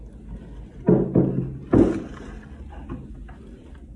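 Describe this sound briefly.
Hand mixer and its butter-coated beaters being handled at a plastic mixing bowl with the motor off.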